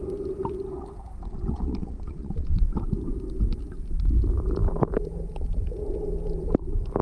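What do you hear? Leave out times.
Underwater sound picked up by a camera in a waterproof housing: a muffled low rumble and gurgling of moving water, with scattered sharp crackles and clicks.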